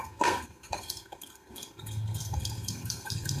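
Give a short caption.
A few clicks, one of them sharp.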